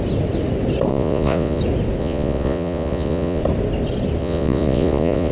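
A few scattered sharp taps and knocks, the loudest about a second in, over faint outdoor background.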